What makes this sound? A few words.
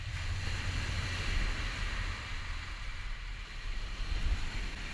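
ocean waves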